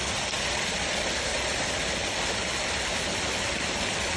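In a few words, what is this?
rushing noise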